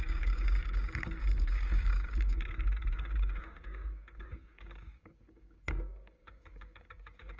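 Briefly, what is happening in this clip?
Wind buffeting and rattling vibration on a mountain bike's handlebar-mounted action camera as the bike rides a rough dirt track.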